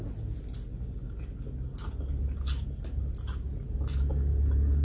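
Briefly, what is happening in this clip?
Close-miked chewing with scattered sharp, wet mouth clicks as food is eaten by hand.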